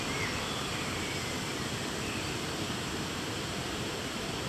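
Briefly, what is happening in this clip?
Steady outdoor background hiss with faint, short bird chirps now and then.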